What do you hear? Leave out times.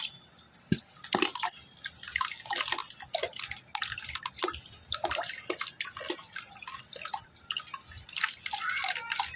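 Damp geru (red ochre) and sand being crumbled by hand over a bucket of water, the grains and small lumps dripping and splashing into the water in irregular bursts.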